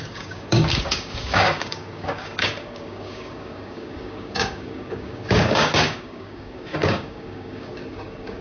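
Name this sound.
whisk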